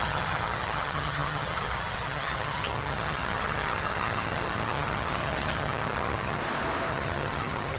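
Steady road traffic noise with a few faint clicks.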